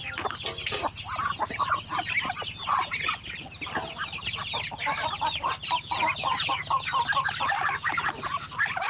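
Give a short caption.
Chickens clucking, mixed with the quick pecking and rustling of ducks and chickens feeding on paddy rice in a bucket.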